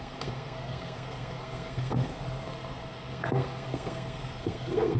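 Shrink-wrapped cardboard camera box handled on a table: a few sharp knocks and thumps, the loudest about two and three and a half seconds in, then a short rubbing sound near the end.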